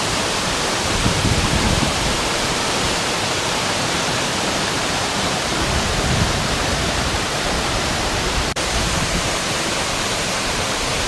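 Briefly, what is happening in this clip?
Tall waterfall pouring into its plunge pool: a steady, loud rush of falling water, with a few brief low rumbles.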